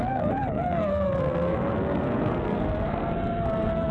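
FPV quadcopter's brushless motors and propellers whining, the pitch rising and falling a few times in the first second, then holding nearly steady.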